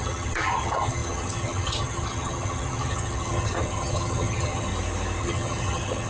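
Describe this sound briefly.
A pan of vegetable broth simmering on the stove over a steady low hum.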